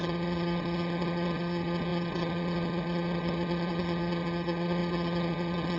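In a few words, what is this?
pulsar sonification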